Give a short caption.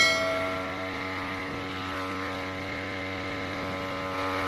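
Knapsack power sprayer's small petrol engine running steadily.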